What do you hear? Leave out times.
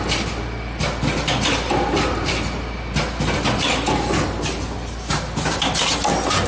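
Plastic ampoule forming, filling and sealing machine running: a continuous run of repeated mechanical clacks and knocks over a low steady hum.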